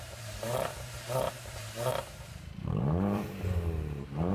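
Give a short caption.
Volkswagen Golf GTI 2.0-litre turbocharged four-cylinder engines revved hard and repeatedly at a standstill through aftermarket exhausts, one with the resonator deleted. Quick stabs come first.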